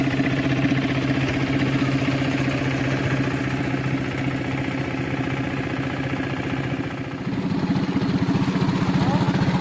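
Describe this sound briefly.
Small off-road vehicle engine idling steadily close by, its pitch holding fairly even.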